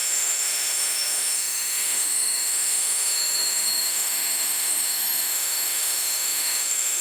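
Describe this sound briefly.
Steel wheels of loaded coal hopper cars screeching against the rails as the train rolls past: a loud, steady squeal of several shrill tones held over the rumble of the cars.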